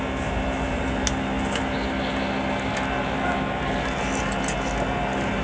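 A steady low background hum with a couple of faint clicks about one and a half seconds in.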